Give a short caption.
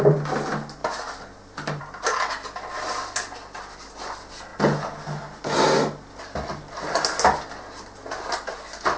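Irregular knocks, clicks and rustling as computer parts and their packaging are handled by hand, with a few sharper knocks standing out.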